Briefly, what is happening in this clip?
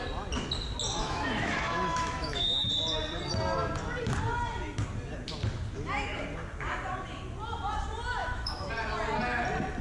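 A basketball dribbled and bouncing on a hardwood gym floor, with many players' and spectators' voices and shouts echoing in the hall.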